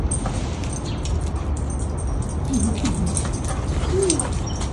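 A few short, soft animal calls from about halfway through, each rising then falling in pitch, over a steady low rumble.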